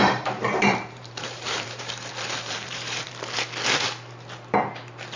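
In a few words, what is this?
metal parts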